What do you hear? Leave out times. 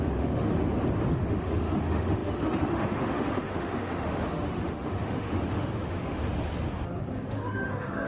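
Wooden roller coaster train running along its wooden track, a loud, continuous rumble and clatter.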